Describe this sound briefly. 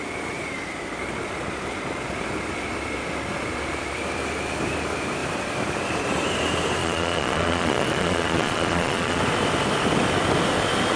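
Bajaj Avenger 220 motorcycle underway on an open road, heard from a camera on the bike: steady wind rush and engine and road noise.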